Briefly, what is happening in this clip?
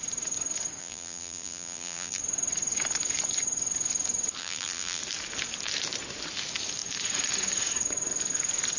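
Wet mud being patted, pressed and smoothed by hand onto a bamboo dome frame.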